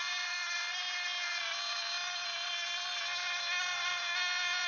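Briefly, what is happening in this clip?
Backpack brush cutter's small engine running at high revs as it cuts grass, a steady high-pitched whine.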